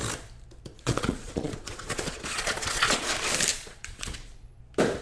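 Plastic wrapping crinkling and rustling in the hands as a sealed box of trading cards is opened, with a quick patter of small crackles throughout.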